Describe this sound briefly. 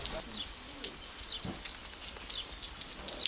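Light rain falling: faint, scattered drops and drips.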